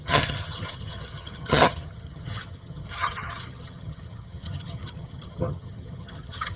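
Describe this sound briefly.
A few short, faint rustles and crunches of dry leaves and litter, spaced out over otherwise near silence, as the hawk and snake shift and struggle on the leafy ground.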